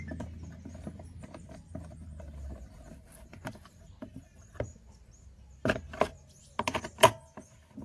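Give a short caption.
Scattered clinks and knocks of metal tools and parts being handled.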